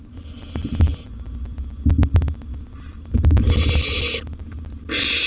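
Barn owls hissing in the nest box: three harsh, breathy hisses of about a second each, faint near the start and two loud ones in the second half. Several low knocks and thumps from the owls moving on the nest-box floor.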